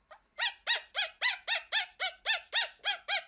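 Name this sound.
puppy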